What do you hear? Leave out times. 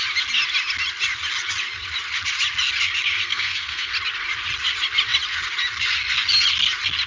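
A dense outdoor chorus of many calling animals.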